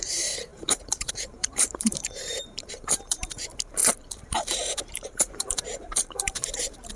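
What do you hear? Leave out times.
Eating noises of someone eating river snails in their shells.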